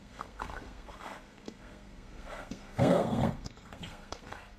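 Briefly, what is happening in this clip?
Small white dog growling in short bouts.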